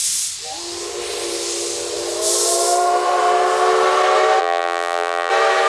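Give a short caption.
C56 steam locomotive hissing loudly as it blows off steam.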